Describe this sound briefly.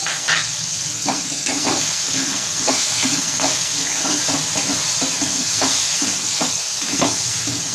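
Onion, tomato and green chilli frying in oil in a metal kadhai, sizzling steadily, while a metal spatula stirs in red chilli powder and onion-garlic masala, scraping and tapping against the pan at irregular intervals.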